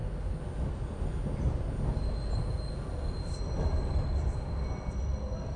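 SEPTA Broad Street Line subway train running, heard from inside the car: a steady low rumble of wheels on rail. A thin, high wheel squeal sets in about one and a half seconds in and stops about a second before the end.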